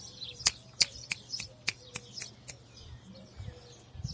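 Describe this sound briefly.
Small birds chirping continuously in a dense chorus of high calls.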